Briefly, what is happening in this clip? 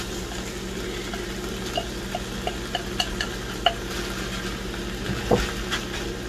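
Seasoned textured soy frying in a pan with a steady sizzle while a plastic slotted spatula scrapes it out of a bowl and stirs it, giving scattered scrapes and clicks.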